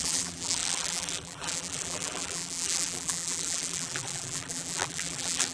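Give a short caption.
Rustling and scuffing of a kitten scrabbling and pouncing on carpet and against a pair of sneakers, in short bursts with a few sharp clicks.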